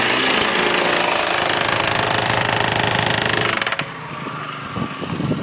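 GPD-30 gas-engine underground boring tool running hard with a fast, steady hammering rattle. About three and a half seconds in, the sound drops off sharply.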